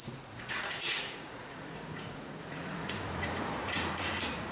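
Sharp metallic clinks of small metal parts and tools being handled on a transmission case. A cluster comes right at the start, two more about a second in and a few near four seconds, each with a brief high ring.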